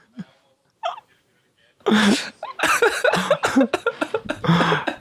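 Men laughing hard in breathless, wheezing, cough-like bursts that start about two seconds in.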